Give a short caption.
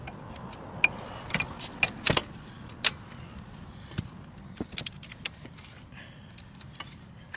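Metal hand tools at work on a car's front CV axle.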